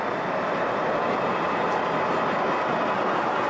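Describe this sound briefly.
Strasbourg Eurotram running on its rails: a steady wheel-and-motor noise that grows gradually louder.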